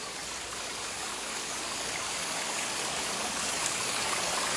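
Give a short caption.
Mountain stream water running over rocks.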